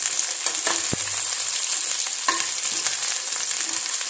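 Whole green chillies frying in hot mustard oil in a non-stick pan, a steady sizzle full of fine crackles. A steel spoon stirs them, knocking against the pan about a second in and again near the end.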